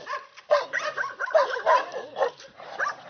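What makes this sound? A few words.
dog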